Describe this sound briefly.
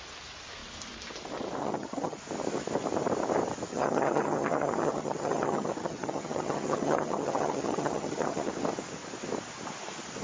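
Steady rain hiss with fine patter.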